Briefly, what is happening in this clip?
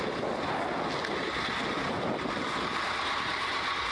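Heavy KamAZ dump trucks' diesel engines labouring under load on rough ground, a loud, steady mix of engine and driveline noise.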